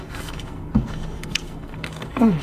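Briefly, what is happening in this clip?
Close-miked mouth chewing a fresh piece of grape bubble gum, with a steady run of wet smacks and clicks.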